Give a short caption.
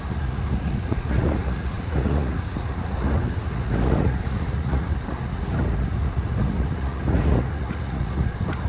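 Wind rushing over the microphone of a camera carried by a moving road cyclist. It is a loud, steady buffeting that swells and eases in gusts.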